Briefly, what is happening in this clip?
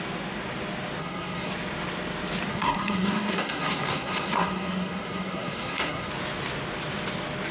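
Handling noises: scattered clicks and light knocks as a canvas watch pouch and small wooden boxes are moved about.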